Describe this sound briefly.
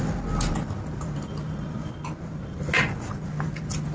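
Fingers mixing and scooping chicken biryani rice on a steel plate, with scattered clicks and taps.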